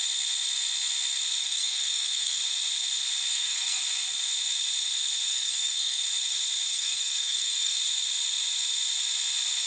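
Milling spindle of a lathe-mill combination machine running, its two-flute end mill cutting a flat across a block of white plastic: a steady, high-pitched whine.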